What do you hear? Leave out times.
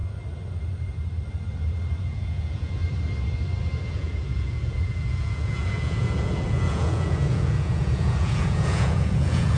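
Boeing 737 jet engines at take-off power, a deep rumble that grows steadily louder as the airliner accelerates down the runway.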